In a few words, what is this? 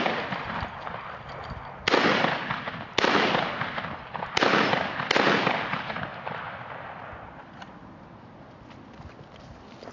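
shotgun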